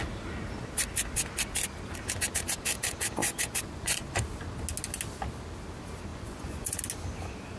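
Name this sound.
ratchet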